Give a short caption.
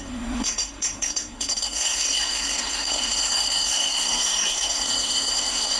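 Electric bench grinder running with a steady low hum.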